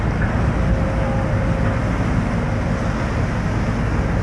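Steady low rumble of a 175 m chemical tanker passing close by under way, with wind buffeting the microphone.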